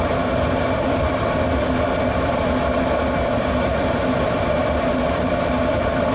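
Camp Chef pellet grill's combustion fan running, a steady hum with several held tones over a low rumble.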